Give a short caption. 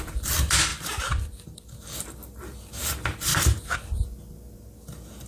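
Kitchen knife slicing raw peeled potatoes on a plastic cutting board.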